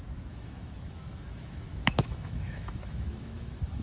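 Two sharp slaps a split second apart about halfway through, from a roundnet (Spikeball) ball being struck in play, with a faint tick or two later. A steady low rumble runs underneath.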